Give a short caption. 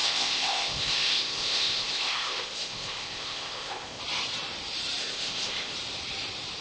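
Pressure-washer jet spraying water onto a motorcycle: a steady hiss of water striking metal and tyres, with a low rumble from the washer underneath.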